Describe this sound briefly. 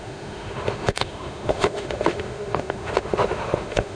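A steady buzzing hum that wavers in pitch.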